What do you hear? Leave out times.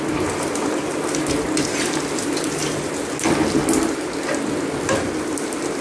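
Adhirasam deep-frying in hot oil.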